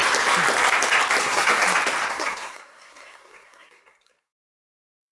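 Audience applauding, a dense clatter of many hands clapping that fades away about three to four seconds in.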